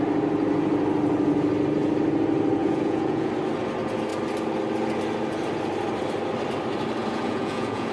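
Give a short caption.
Coir pith screening plant running: screener, geared drive motors and belt conveyors giving a steady mechanical drone.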